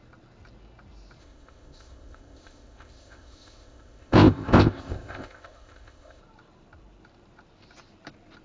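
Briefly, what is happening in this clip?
A car's turn-signal indicator ticking steadily inside the cabin.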